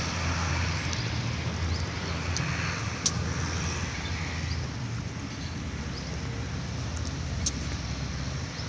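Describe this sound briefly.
A steady low engine hum over a background noise hiss, with a few light clicks.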